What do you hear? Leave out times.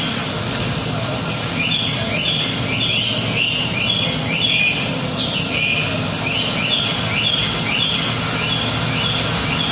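Birdsong soundtrack.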